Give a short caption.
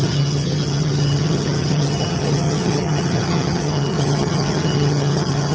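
Steady outdoor ambience of chirring insects, with a faint repeated high chirp.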